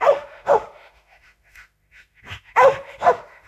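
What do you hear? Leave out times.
Squirrel dog barking treed, in quick runs of three to six barks with short pauses between, signalling a squirrel up the tree.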